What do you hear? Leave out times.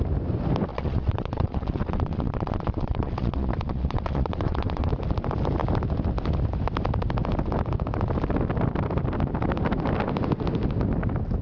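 Wind blasting across the microphone of a camera worn by a skydiver under an open parachute canopy: a loud, steady rushing rumble with a rapid crackle of buffeting.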